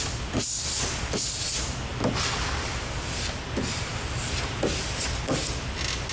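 Squeegee pushed in short strokes over air-release vinyl wrap on a car hood: about eight swishing scrapes, several with a brief rising squeak, over a steady low rumble.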